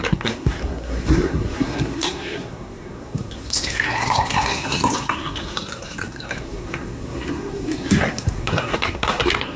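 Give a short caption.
Close-miked wet eating sounds: amala with ewedu and gbegiri soup being chewed and swallowed, with irregular wet smacks and clicks.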